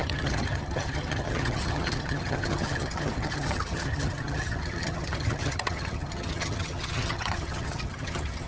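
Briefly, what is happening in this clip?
Vehicle driving along an unplowed snow-covered forest road: a loud, steady low rumble of tyre and road noise, with scattered small crackles throughout.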